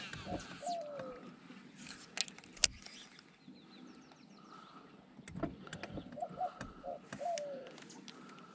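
A bird's low call, given twice about six seconds apart, each time a few short notes ending in a longer falling note. Two sharp knocks come between the calls, about two and two and a half seconds in, and the second knock is the loudest sound.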